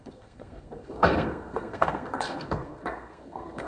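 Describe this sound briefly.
Table tennis being played in a sports hall: the ball clicks and taps off the bats and table in quick runs during rallies, with pauses between points.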